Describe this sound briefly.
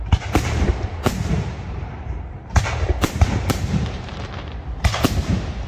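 Aerial fireworks display.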